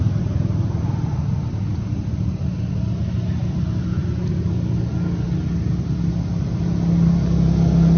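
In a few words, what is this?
motor vehicle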